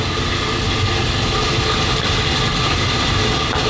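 Steady low mechanical hum, with a couple of light knife taps on a plastic cutting board, about two and three and a half seconds in.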